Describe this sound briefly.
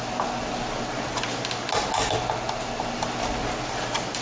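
Sharp clicks and light clattering of a screwdriver working the mounting screws of a CPU cooler on a motherboard.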